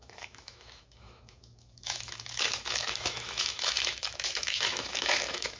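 A Flesh and Blood History Pack 1 booster pack wrapper being crinkled and torn open by hand. It starts about one and a half seconds in and runs as a dense, continuous crackle.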